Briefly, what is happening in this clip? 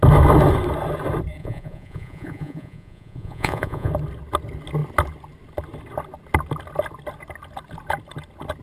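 Kayak being paddled down a shallow river: water splashing and gurgling around the bow.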